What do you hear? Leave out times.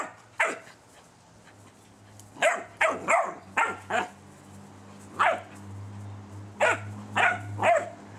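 Young puppy barking at a squeaky toy ball: about a dozen short, high yaps, each dropping in pitch, coming in uneven bunches.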